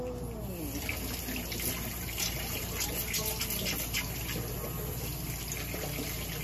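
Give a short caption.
A pet brush drawn again and again through a long-haired cat's fur.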